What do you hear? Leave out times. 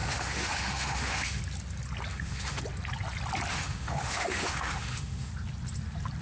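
Shallow muddy water and wet mud splashing and sloshing at irregular moments as a hoe digs in a flooded ditch and feet wade through it, with scattered knocks, over a steady low rumble.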